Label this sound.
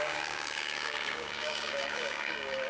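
airplane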